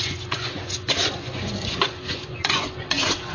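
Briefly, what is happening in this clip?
Metal spoon stirring dry glutinous rice in an aluminium pot, scraping the pot and rustling the grains in irregular strokes. The rice is being sautéed dry before water goes in.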